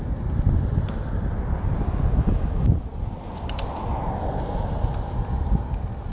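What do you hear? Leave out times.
Wind buffeting the microphone of a camera on a moving bicycle, a steady rumble, with motor traffic on the highway alongside.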